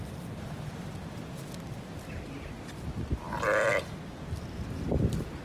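A Zwartbles sheep bleats once near the middle, a single call of about half a second, over a steady low rumble of wind on the microphone. A brief low bump follows about four and a half seconds in.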